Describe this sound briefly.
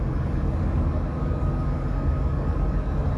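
Steady whir and low rumble inside an air-cooled Porsche 911's cabin, from the retrofit electric air-conditioning blowing through the vents while the car runs, with faint wavering whine tones over the top.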